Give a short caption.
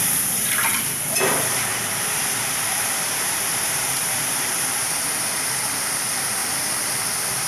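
Thin besan sev strands deep-frying in hot oil in a kadai.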